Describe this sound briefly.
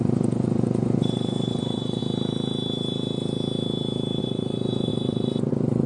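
A vehicle engine running steadily.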